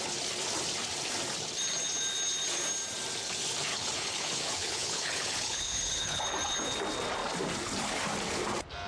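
Water gushing and splashing as it floods a kitchen floor from a leaking dishwasher supply hose at the tap. A telephone rings in short bursts about every four seconds over it. The water sound cuts off abruptly about eight and a half seconds in.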